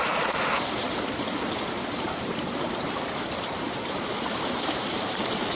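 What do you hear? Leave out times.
Floodwater of a swollen river rushing steadily.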